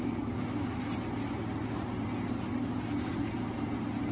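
Steady low machine hum from an automatic laser welding machine standing idle under power, with a faint click about a second in.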